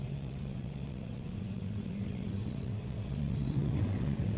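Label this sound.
engine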